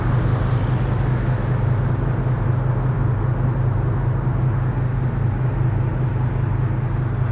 In the harbour of Skudeneshavn at a rock full with breeding seagulls on a windy summer day. The permanent sound of a ship motor nearby.
international sound scapes - topographic field recordings and social ambiences